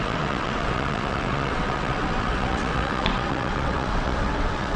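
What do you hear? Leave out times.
Shinkansen train running with a steady rumble.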